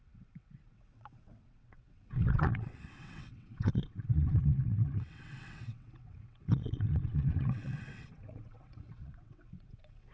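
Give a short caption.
Diver breathing through a regulator underwater.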